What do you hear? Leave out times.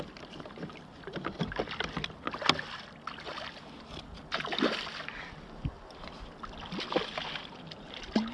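Water lapping and slapping against a kayak hull, with scattered short knocks and clicks at irregular spacing.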